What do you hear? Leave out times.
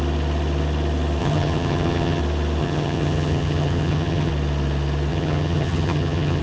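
Mini excavator's diesel engine running steadily, its note shifting now and then.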